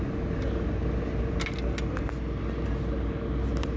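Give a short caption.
A steady low mechanical rumble with a constant hum, and a few faint clicks.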